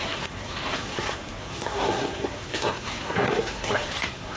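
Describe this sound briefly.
Hands groping and scooping through mud and shallow muddy water: irregular splashes and sloshes, with water trickling off the hands between them.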